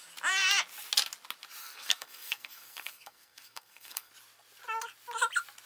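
Jigsaw puzzle pieces clicking and tapping against the puzzle board as a young child handles and fits them, with a few short high-pitched vocal sounds from the child near the start and again later on.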